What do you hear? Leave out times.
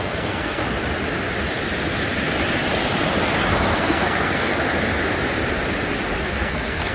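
Wind buffeting the microphone with a heavy, uneven rumble over a steady rushing hiss.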